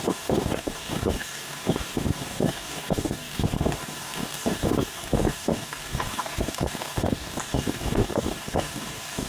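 Pencil strokes rubbing on paper while shading a drawing: an irregular run of short strokes, a few a second.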